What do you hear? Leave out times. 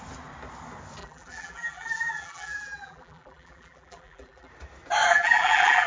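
Roosters crowing.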